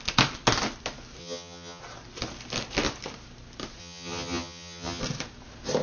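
A knife slitting the packing tape on a cardboard box, with the flaps being pulled open: a run of short, irregular scraping rips and cardboard rustles.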